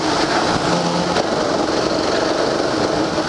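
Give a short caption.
Rental go-kart's small petrol engine running at speed under the onboard camera, its pitch rising and falling gently with the throttle through the corners, over a steady hiss of noise.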